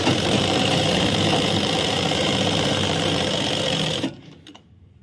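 Sewing machine running steadily as it stitches a seam through trouser fabric, then stopping abruptly about four seconds in.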